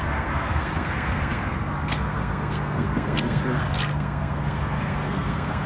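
Steady low rumble of motor traffic, with an engine hum that sets in about a second in. A few light clicks sound over it.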